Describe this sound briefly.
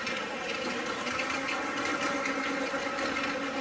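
Small ride-on miniature railway locomotives running on track.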